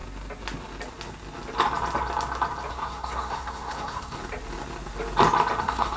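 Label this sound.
steam engine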